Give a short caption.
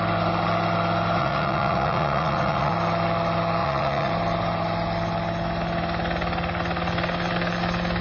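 Small open-frame single-seat helicopter hovering low.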